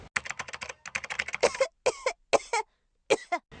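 A woman sick with COVID coughing in a string of short coughs, with a brief throaty sound among them.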